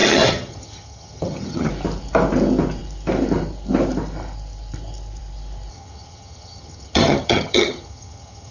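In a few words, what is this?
pot lid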